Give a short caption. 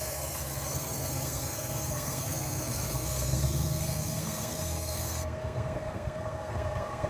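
Car engine idling with a steady hiss of refrigerant venting from the air-conditioning low-pressure port through a recharge gauge hose, bleeding old gas out to bring the system pressure down before recharging.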